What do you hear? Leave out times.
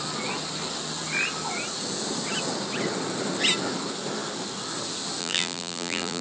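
Rural outdoor ambience.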